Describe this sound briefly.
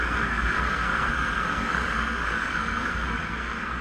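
Snowmobile running along a trail at speed, its engine and track noise loud and steady.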